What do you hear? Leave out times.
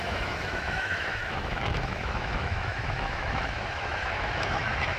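Boeing 777-200LR's twin GE90 turbofans at takeoff thrust.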